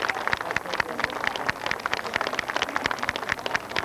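Audience in the stands clapping: an uneven patter of many separate hand claps.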